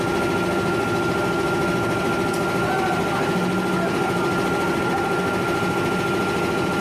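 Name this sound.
machinery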